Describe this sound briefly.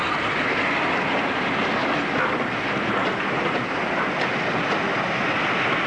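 A passenger train hauled by a Class 52 Western diesel-hydraulic locomotive running into the station alongside: a steady rumble and clatter of coach wheels over the rail joints.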